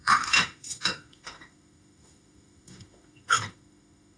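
Metal spoon and fork clinking and scraping against a plate during eating: a quick cluster of clinks in the first second and a half, then single clinks about three and a half seconds in and near the end.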